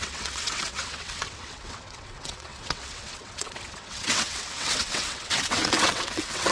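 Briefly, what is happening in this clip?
Woven plastic sack rustling and crinkling as it is handled and stuffed around a battery, in irregular bursts.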